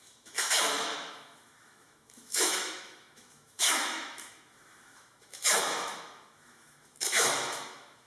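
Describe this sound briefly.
Heavy, regular breathing through a respirator mask.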